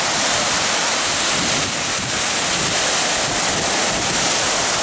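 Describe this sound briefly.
Strong surf of 3 to 4 foot waves breaking steadily on the beach, with high wind buffeting the microphone.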